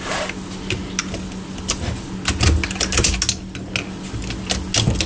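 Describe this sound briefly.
Irregular sharp metallic clicks and clacks from a Simson moped engine's gearbox being shifted through by hand. The shaft is worked with locking pliers clamped onto it. A faint steady hum runs underneath.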